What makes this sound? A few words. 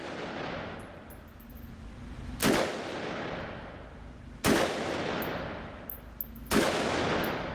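rifle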